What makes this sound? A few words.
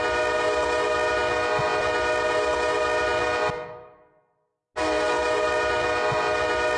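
goal horn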